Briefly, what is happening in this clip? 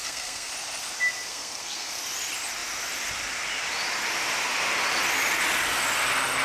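1/10-scale electric RC Formula 1 car (TRG109) lapping a track: its motor whine rises in pitch on the straights and falls away into the corners, again and again.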